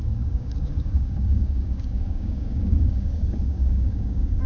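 Steady low rumble of a moving car heard from inside the cabin: engine and road noise, with a few faint clicks.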